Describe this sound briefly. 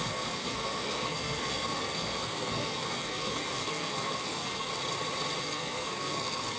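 Miele W1 WMF121WCS front-loading washing machine in its first rinse, the drum turning a wet blanket through the rinse water: a steady motor tone over the swish of water in the drum.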